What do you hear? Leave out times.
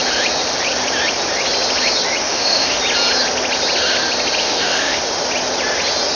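Steady insect chorus: a continuous high buzz with repeated short pulsed trills, over a faint steady low hum.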